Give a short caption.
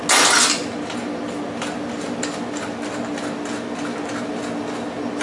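Clinks and rattles of small tools and parts being handled and set down.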